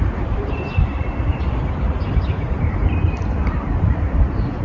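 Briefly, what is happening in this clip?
Outdoor ambience.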